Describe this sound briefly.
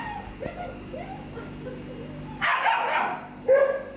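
White Swiss Shepherd puppies yipping and whimpering, short high calls repeated throughout.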